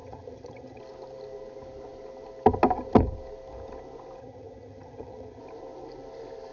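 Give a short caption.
Muffled sloshing and lapping of open-ocean water against a fishing kayak's hull. Scattered small knocks run through it.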